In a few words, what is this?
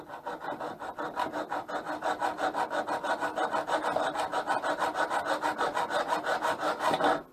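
hacksaw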